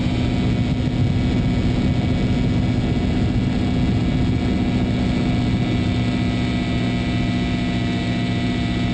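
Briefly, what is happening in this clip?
Engine and propeller of a foot-launched powered hang glider's motor harness (a Mosquito NRG type), a steady buzzing drone at cruise.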